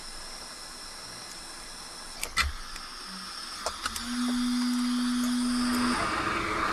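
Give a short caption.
A few light clicks at the repair bench.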